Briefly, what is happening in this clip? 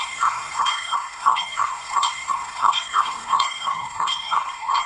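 Recorded steam-locomotive chuffing played through the speaker of a DIY IR-remote sound box for a model train.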